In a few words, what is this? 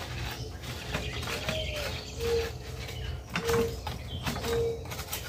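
bird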